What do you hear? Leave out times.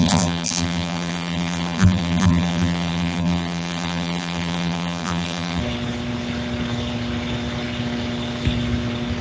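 Computer keyboard and mouse clicks.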